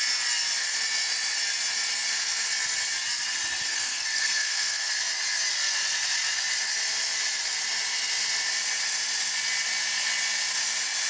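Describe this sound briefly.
Handheld electric circular saw running and cutting through thin wooden strips, a steady loud high whine with the noise of the blade in the wood.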